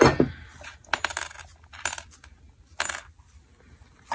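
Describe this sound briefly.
Small soldered silver chain links clinking.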